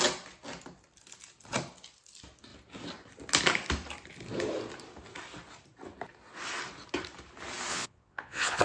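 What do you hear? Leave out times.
Cardboard laptop box and its moulded pulp packaging tray being handled: irregular scrapes, rustles and knocks as the box is opened and the tray slid out onto the desk.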